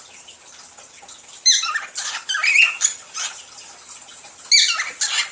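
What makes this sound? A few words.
parrot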